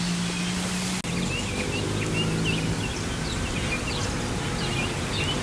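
Outdoor ambience: many short bird chirps over a steady low hum.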